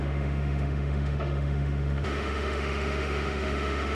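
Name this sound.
howitzer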